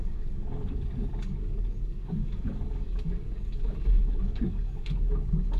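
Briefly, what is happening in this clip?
Steady low rumble of a boat on open water, with scattered light knocks and clicks.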